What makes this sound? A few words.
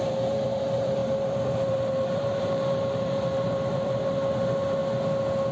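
electric locomotive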